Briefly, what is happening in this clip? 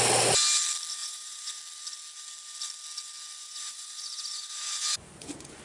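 Bandsaw cutting through a black Delrin plastic rod.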